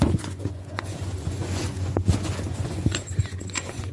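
Handling noise from a handheld camera being moved about: rubbing against the microphone and a scatter of small knocks and clicks over a steady low hum.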